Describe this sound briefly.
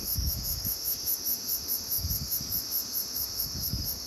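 Summer insects calling outdoors.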